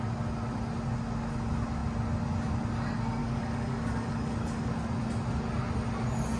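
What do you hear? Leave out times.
Interior of an MTR M-Train metro car: a steady electrical hum over running rumble as the doors close and the train pulls out of the station into the tunnel.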